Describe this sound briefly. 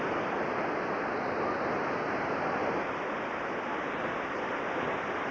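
Whitewater rapids rushing steadily, a continuous river roar close to the microphone.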